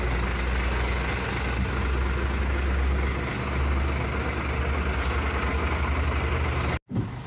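Large diesel box truck's engine idling steadily, a deep even rumble with a slight pulse. It cuts out abruptly near the end.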